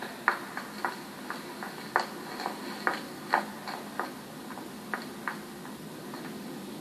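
Footsteps of two people walking on a hard floor: irregular sharp clicks, about two a second, fewer toward the end.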